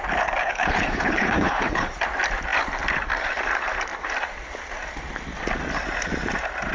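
Child's bicycle with stabiliser wheels rolling along a concrete path, rattling with many small clicks. It gets quieter after about four seconds as the bike pulls away.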